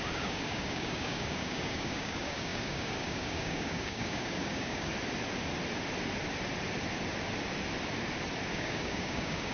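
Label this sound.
stream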